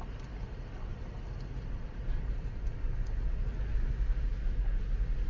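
Car driving slowly on a gravel road, heard from inside the cabin: a steady low rumble of tyres and engine that gets a little louder about two seconds in.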